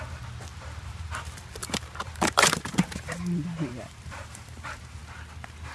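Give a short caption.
A puppy making small sounds.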